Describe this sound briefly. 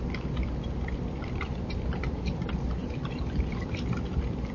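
Virginia opossum eating from a pet-food dish.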